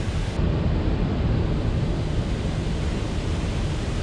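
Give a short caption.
Steady rushing roar of a waterfall pouring into a pool.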